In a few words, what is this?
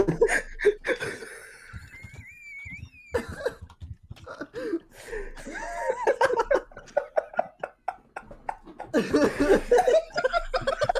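laughter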